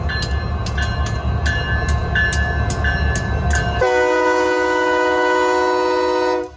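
Two diesel switching locomotives passing close by, their engines rumbling low with regular sharp clicks about two to three times a second. About four seconds in, a multi-note locomotive air horn sounds one steady chord for about two and a half seconds, then cuts off sharply.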